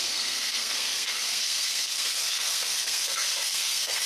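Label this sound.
frying food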